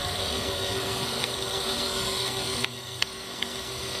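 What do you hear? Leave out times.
Brown & Sharpe Micromaster 618 surface grinder making a test grind: the wheel hisses steadily against a part on the magnetic chuck over the steady hum of the spindle, which runs on new bearings.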